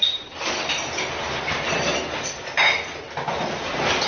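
Clattering, clinking noise from broken ceiling material, with a sharp knock just after the start and another about three seconds in.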